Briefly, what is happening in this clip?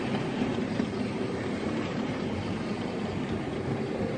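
OO gauge model freight train running on the layout track, hauled by a Hornby Class 29 diesel model: a steady running rumble of wheels and motor.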